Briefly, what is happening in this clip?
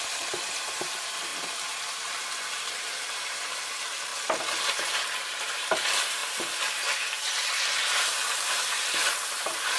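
Bacon strips sizzling steadily in hot garlic olive oil in a frying pan on high heat.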